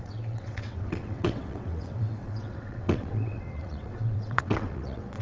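Outdoor ambience: irregular sharp knocks and clicks over a low rumble, with one short faint chirp just past halfway.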